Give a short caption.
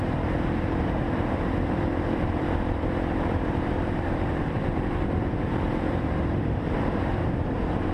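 Suzuki DR-Z400 dual-sport motorcycle's single-cylinder four-stroke engine running at steady cruising speed, heard from a helmet-mounted camera along with wind and road noise.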